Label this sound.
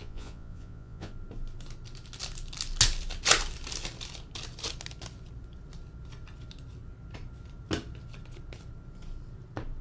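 card pack wrapper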